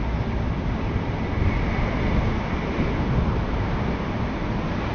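Steady road-traffic noise from the overpass overhead, mixed with wind buffeting the microphone.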